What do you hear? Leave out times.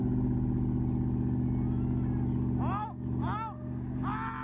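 Lifted pickup truck engines running with a deep, steady note.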